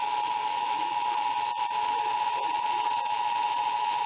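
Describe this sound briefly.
Emergency Alert System attention signal: a steady two-tone alert broadcast over FM and played through a Midland weather radio's small speaker, announcing a severe thunderstorm warning.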